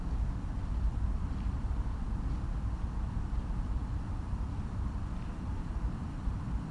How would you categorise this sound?
Soundscapes > Nature